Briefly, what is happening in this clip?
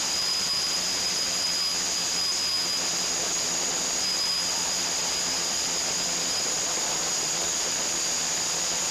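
Small electric motors and propellers running steadily close to the microphone: a loud rush of air under a high, steady whine, with lower hum lines that shift in pitch now and then.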